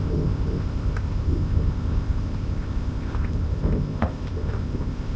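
A few faint metallic clicks and taps as a three-jaw gear puller is adjusted and its hooks are set behind a boat steering wheel, over a steady low outdoor rumble.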